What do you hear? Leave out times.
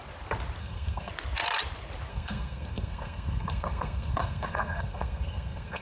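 Scattered metallic clicks and clacks from an SDS Lynx 12 box-magazine shotgun being handled while its magazine is loaded and fitted.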